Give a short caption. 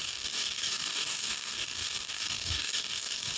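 Stick-welding arc of a 7014 electrode running a horizontal bead: a steady crackling sizzle that starts as the arc is struck and burns on evenly.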